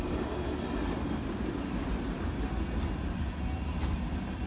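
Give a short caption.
Freight train cars, tank cars and covered hoppers, rolling past at speed.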